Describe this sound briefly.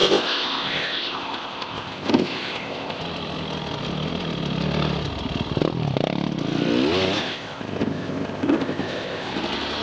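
KTM enduro dirt bike engine revving up and down in repeated throttle blips as the bike creeps over rocky ground at walking pace.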